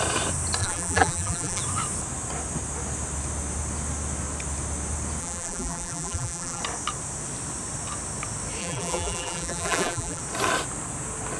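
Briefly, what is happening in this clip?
Summer insects chirring in a steady high-pitched drone.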